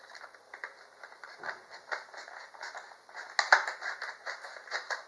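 Scissors cutting through a stiff plastic blister pack: irregular snips and crackles of the hard plastic, with a cluster of louder ones about two-thirds of the way through.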